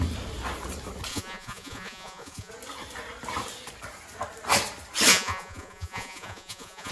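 A Doberman and a black-and-white dog play-fighting, giving a series of short, sharp vocal outbursts; the loudest two come close together about four and a half seconds in.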